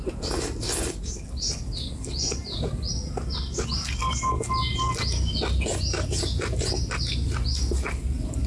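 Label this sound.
eating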